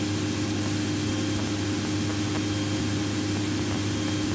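Cabin drone of a twin-engine piston airplane's engines and propellers running steadily at climb power, an even hum with a steady tone over a constant hiss.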